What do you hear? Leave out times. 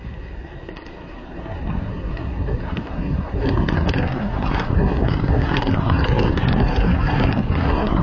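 Mountain bike riding down a dirt trail: tyres rumbling over dirt and leaves with scattered rattles from the bike, under wind buffeting the microphone.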